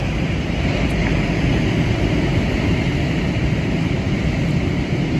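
Wind buffeting the microphone outdoors: a steady low rumble with a hiss above it. About four and a half seconds in it changes abruptly to a brighter, thinner hiss.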